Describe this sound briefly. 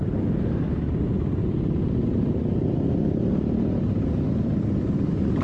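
Dirt bike engine running on a motocross track.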